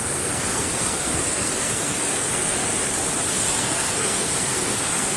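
Heavy rain pouring down, a steady, dense hiss with no break.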